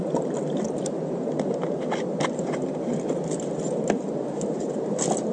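Water poured from a plastic bottle into a collapsible silicone pot, with crackles and clicks from handling the bottle and camp gear, over a steady low rushing noise.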